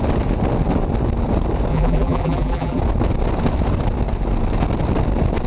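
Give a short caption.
Motorcycle at steady highway speed: a heavy rush of wind on the microphone over the engine and road noise, with a faint steady hum and no change in pace.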